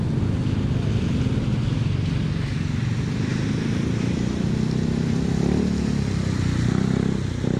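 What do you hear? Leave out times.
Busy street traffic at a city intersection: cars and motorcycles running and passing, a steady, loud noise with no single vehicle standing out.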